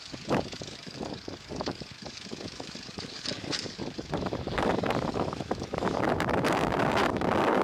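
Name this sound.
wind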